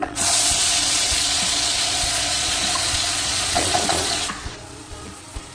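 Wet ground coconut, coriander, garlic and ginger paste hitting hot oil in a pan and sizzling loudly. The sizzle starts about half a second in and drops off sharply about four and a half seconds in.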